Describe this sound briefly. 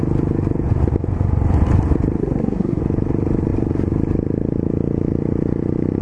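Yamaha XT 660Z Ténéré's single-cylinder four-stroke engine running steadily while riding on a dirt road, its pitch dropping and rising a few times, with scattered short knocks.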